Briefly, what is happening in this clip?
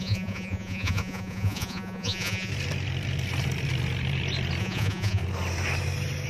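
Bamboo sticks knocking and rustling as they are handled and woven into a cage.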